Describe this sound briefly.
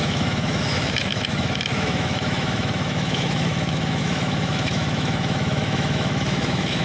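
A vehicle's engine running steadily with road and wind noise while driving along a highway at a constant speed.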